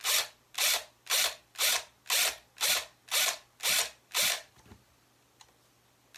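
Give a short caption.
A thin metal pick scraping in the drilled-out rivet of a diecast toy car.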